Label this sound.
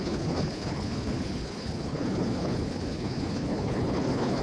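wind noise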